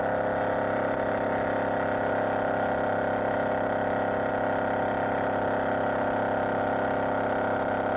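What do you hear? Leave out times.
Performance boat's inboard engine running steadily under way, heard from the open cockpit.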